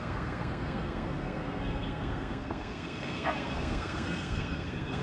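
Boeing 787-8 jet engines running at taxi power: a steady rumble with a faint high whine.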